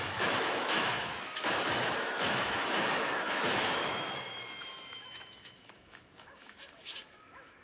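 A rapid series of pistol shots in a film soundtrack, about a shot every half second, loud and echoing off the street. The shots stop about halfway through, and the sound dies away to faint scattered clicks and taps.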